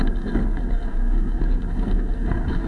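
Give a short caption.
Rumbling wind and rolling noise from a bicycle ride over a rough trail.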